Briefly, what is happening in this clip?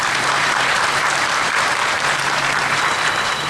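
Audience applauding in a hall.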